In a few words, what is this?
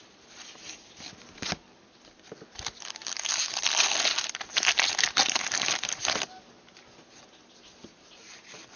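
card pack wrapper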